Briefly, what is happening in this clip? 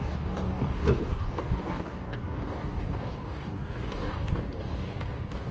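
Small wooden fishing boat's inboard engine running steadily at idle, a low even hum, with a few sharp clicks and knocks of handling on board.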